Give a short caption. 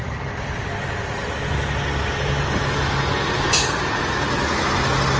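Diesel engine of a long-hood Peterbilt semi running steadily as the truck pulls past at low speed, growing louder as it passes close and fading as it moves away.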